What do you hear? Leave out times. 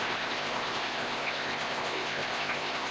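Small forest spring trickling and splashing down mossy rocks: a faint, steady rush of running water.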